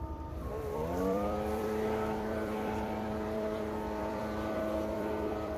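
Backpack leaf blower's engine revving up about a second in, then held steady at high throttle.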